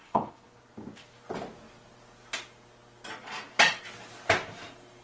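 A baking container of chicken pot pie being handled at a wall oven: about eight separate sharp knocks and clinks of dish against oven, the loudest two near the end, over a faint steady hum.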